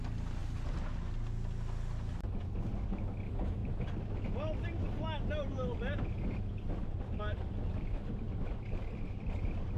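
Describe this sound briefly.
A motorboat's engine running steadily under way, with the rush of water and wind buffeting the microphone.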